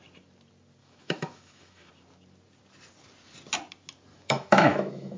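Metal clinks and knocks as a screwdriver works against the Honda CX500's final drive housing and engine case. There are two light clicks, then a louder double clank near four and a half seconds in that rings on briefly.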